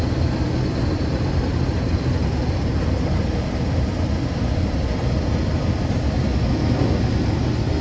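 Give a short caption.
Combine harvester running steadily while harvesting soybeans: a constant, heavy machine noise, strongest low down, that does not change.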